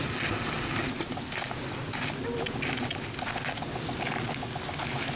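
Footsteps and a puppy's paws crunching irregularly on a gravel road as they walk.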